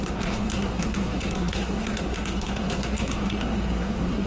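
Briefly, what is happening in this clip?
Typing on a computer keyboard.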